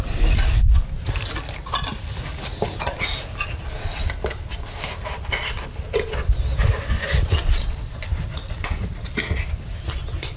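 Hands handling small items on a desk: scattered light clicks and rustles, with a low thump about half a second in.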